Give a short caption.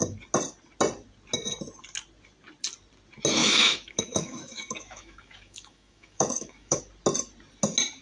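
A metal fork clinking and scraping on a plate in many short sharp strikes, mixed with close-up chewing and slurping of spaghetti.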